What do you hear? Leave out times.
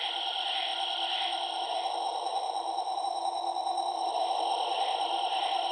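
Eerie ambient intro soundtrack: a steady, hissing drone fades in.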